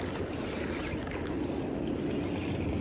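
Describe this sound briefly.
Steady wind buffeting the microphone outdoors at the water's edge.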